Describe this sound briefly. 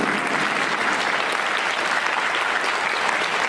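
Large stadium crowd clapping steadily, a dense patter of many hands.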